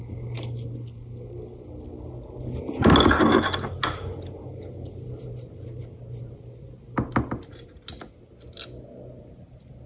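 Small metal wrenches clinking against each other and the pedal axle: a sharp metallic clank with a short ring about two and a half seconds in, another a second later, then several light clicks, over a faint low hum.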